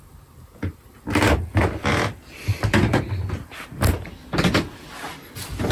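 Wooden pull-out berth base being slid out and handled: a series of wooden scrapes and knocks, the sharpest knock about two-thirds of the way through.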